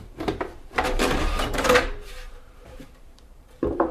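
Top cover of a QNAP H686 NAS case being unlatched and slid off: a couple of clicks, then about a second of scraping and rattling, and a last click near the end.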